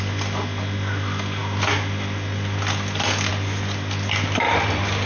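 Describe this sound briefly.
Plastic cling film crinkling as it is pressed and smoothed over the mouth of a glass jar: a few faint, short crackles.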